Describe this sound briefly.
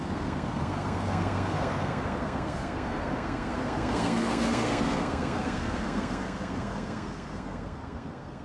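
Street traffic noise.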